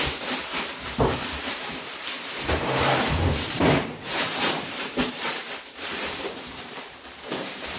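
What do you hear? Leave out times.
Plastic stretch wrap rustling and crinkling as a heavy, shrink-wrapped resin 3D printer is handled and lifted.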